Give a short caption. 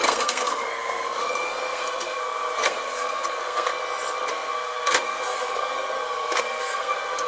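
Hydraulic excavator running under work, heard from inside the operator's cab: a steady engine-and-hydraulic whine whose pitch sags briefly a few times, with frequent clicks and rattles over it.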